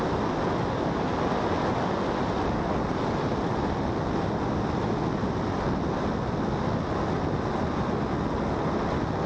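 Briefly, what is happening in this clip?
Paramotor engine and propeller running steadily in flight, heavily masked by loud wind rushing over the microphone.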